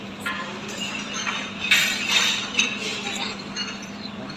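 Scattered light clinks and taps, like cups and dishes in a café, several a second around the middle, the loudest about two seconds in, over a steady low hum.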